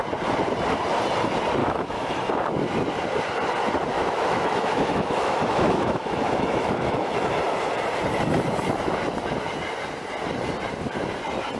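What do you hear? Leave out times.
Freight train of double-deck car-carrier wagons rolling past close by: a loud, steady rush of steel wheels on the rails.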